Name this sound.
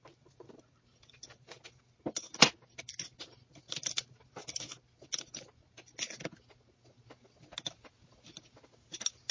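wrenches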